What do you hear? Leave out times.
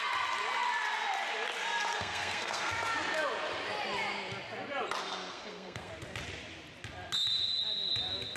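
A volleyball rally in an echoing gym: players calling and spectators shouting and cheering, with the ball's hits and bounces coming through as sharp thuds.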